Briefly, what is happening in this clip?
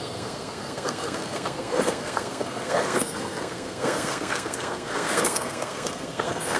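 Rucksack handling noise: irregular rustling and scraping of pack fabric and foam as a cut-down foam sleeping pad is slid into the pack's back sleeve.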